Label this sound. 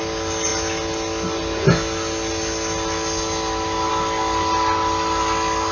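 plastic bag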